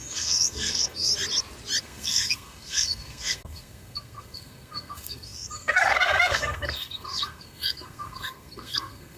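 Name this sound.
bird chicks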